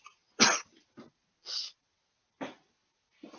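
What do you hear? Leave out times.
A run of short clicks and rustles as steel-tip darts are pulled out of a bristle dartboard and handled.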